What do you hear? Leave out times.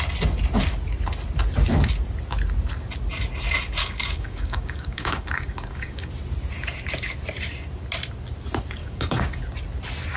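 A cat eating dry kibble from a dish: faint, irregular crunching and chewing.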